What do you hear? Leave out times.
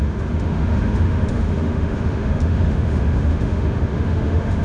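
Interior of a 2001 Orion V transit bus on the move: its Detroit Diesel Series 50 EGR four-cylinder diesel engine, driving through an Allison B500R6 automatic transmission, makes a steady low drone.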